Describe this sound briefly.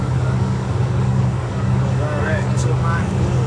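Steady low drone of a vehicle's engines heard from inside its cabin: a constant deep hum with a higher hum above it and a wash of noise.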